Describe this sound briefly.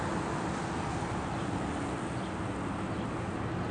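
Steady traffic noise with a constant low hum under it.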